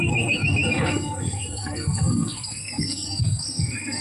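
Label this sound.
birds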